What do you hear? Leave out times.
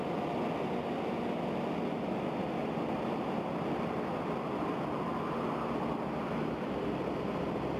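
Diesel engine of a 1996 Freightliner conventional semi-truck running steadily as the truck drives slowly, pulling a bottom-dump hopper trailer, with a constant rushing noise over the engine drone.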